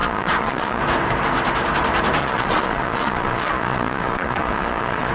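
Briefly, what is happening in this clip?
Cloth rubbing conditioner into a leather belt with a snakeskin overlay, in short scratchy strokes.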